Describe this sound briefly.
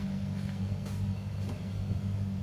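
A steady low hum throughout, with a few faint clicks.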